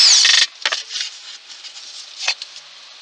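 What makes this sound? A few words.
power drill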